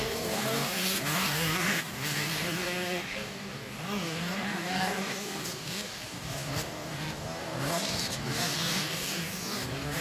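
Motocross dirt bike engines revving hard on the track. The pitch climbs and drops again and again as the riders work the throttle and shift gears.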